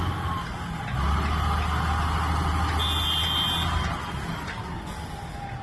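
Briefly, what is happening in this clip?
Motor vehicles passing at the port.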